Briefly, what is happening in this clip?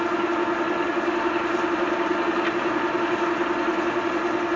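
American engine lathe running with no work in the chuck, the spindle turning at one steady speed: a steady machine whine over a constant mechanical hum.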